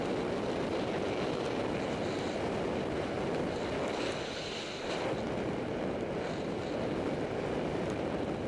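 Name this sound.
wind noise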